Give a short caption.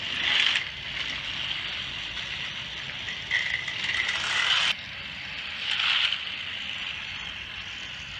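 Motorized Thomas & Friends toy trains running on plastic track: a steady whir of small electric motors with the rattle of wheels on the track.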